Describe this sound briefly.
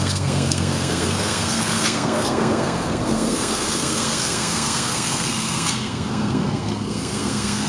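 Street traffic.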